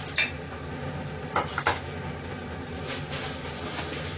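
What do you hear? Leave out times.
Cooking oil heating in an empty nonstick wok, over a steady hum.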